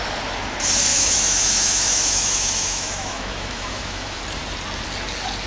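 Sudden hiss of compressed air venting from a city bus's air system, starting about half a second in and fading out after a couple of seconds, over steady street traffic noise.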